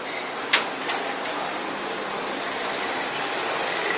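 Steady road traffic noise from cars and motorcycles passing on a street, with a single sharp clink about three-quarters of a second in.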